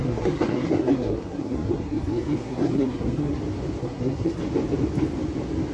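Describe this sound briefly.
Inside a Fujikyu Railway electric train running along the line: the steady rumble of wheels on rail, with a few sharp clacks over the track.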